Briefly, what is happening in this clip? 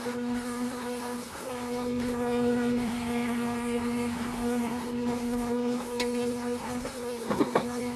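Air spray gun hissing as epoxy primer is sprayed, in passes broken by several brief pauses when the trigger is let go, over a steady low hum.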